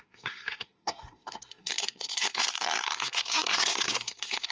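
Foil wrapper of a trading-card pack crinkling as it is handled and opened: a few scattered clicks at first, then dense rustling from about two seconds in.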